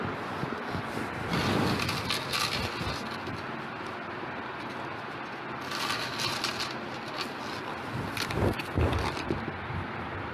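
Handling noise from handbags being moved about on a wooden table: rustling in two stretches, then a few sharp knocks.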